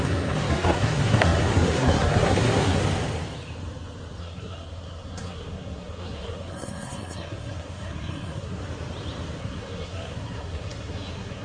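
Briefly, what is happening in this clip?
Toyota 4Runner's V6 engine running at low speed as the truck crawls over rock and gravel.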